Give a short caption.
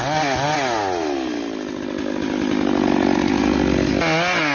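STIHL MS 382 two-stroke chainsaw cutting through the branches of a felled tree, its engine revving up to full throttle and dropping back over and over.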